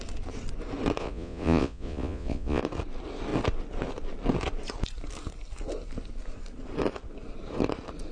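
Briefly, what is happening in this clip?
Close-up crunching and chewing of frozen shaved ice, a rapid run of sharp, crisp crunches as each mouthful is bitten and ground.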